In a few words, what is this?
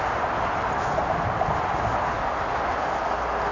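footsteps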